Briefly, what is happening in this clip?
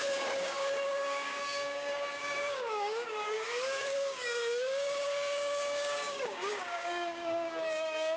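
Red Bull Formula One car's engine held high in the revs as it spins donuts.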